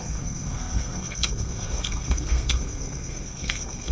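Night insects chirping in a fast, steady, high-pitched trill, with a few sharp clicks scattered through it.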